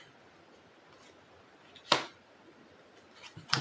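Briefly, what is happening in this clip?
Tarot cards being drawn from the deck and laid down: a few short, crisp card clicks and snaps.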